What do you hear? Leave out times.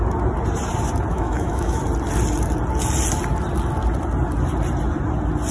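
Steady low outdoor rumble.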